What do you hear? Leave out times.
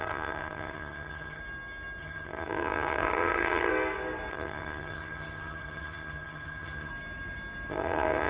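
Air horn of the lead CSX GE locomotive, a CW44AC, sounding four blasts as the empty coal train approaches.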